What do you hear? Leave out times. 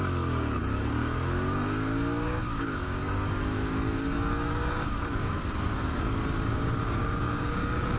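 Royal Enfield Interceptor 650's 648 cc parallel-twin engine accelerating hard at full throttle through the gears.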